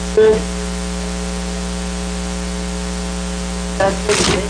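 Steady electrical mains hum with its stack of overtones in the sound system. A brief short sound comes about half a second in, and near the end a short pitched sound is followed by a papery rustle as the Bible's pages are turned.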